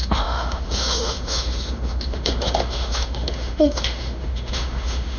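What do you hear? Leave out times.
Close-up eating sounds: noodles being slurped and food chewed, with scattered small clicks and a couple of brief murmurs.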